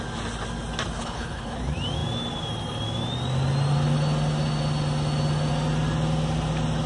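Car engine revved up about one and a half seconds in and held at a raised speed: its low running tone climbs and then stays steady, with a thin high whine rising in pitch alongside. The engine is being revved to raise the alternator's output, charging the lithium battery at about 30 amps.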